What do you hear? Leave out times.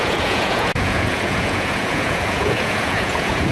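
Small waves of a calm sea washing onto a sandy beach, with wind rumbling on the microphone.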